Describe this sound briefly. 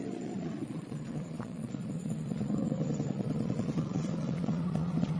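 Motorcycle engine running.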